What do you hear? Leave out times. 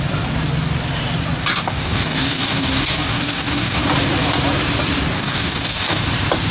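Meat frying in a steel wok over a gas burner.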